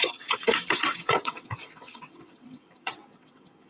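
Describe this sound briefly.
Plastic shrink wrap on a cardboard trading-card box being picked at and peeled off. A run of sharp crackles and clicks comes first.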